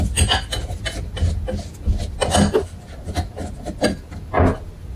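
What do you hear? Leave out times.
Wire whisk stirring a thick cornstarch paste in a glass bowl: soft scraping, broken by scattered sharp clinks of metal and glass against the bowl.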